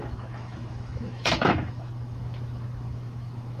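Handheld ATG adhesive glider gun laying double-sided tape onto a paper strip: a small click, then a short, loud zip about one and a half seconds in.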